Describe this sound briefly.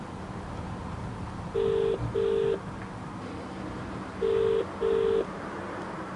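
British double-ring ringing tone of an outgoing phone call, played through the Blitzwolf BW-F2 Bluetooth speaker.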